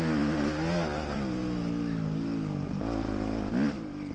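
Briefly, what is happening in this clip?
Motocross bike engine running hard, its pitch rising and falling over and over as the throttle is opened and closed and the gears change through the corners.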